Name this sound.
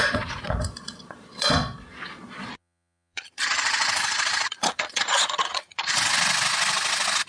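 TIG welder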